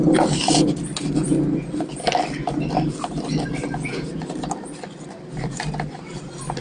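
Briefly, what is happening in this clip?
Raw mango pieces, coated in salt and turmeric, tipped and pushed by hand from a steel plate into a plastic tub.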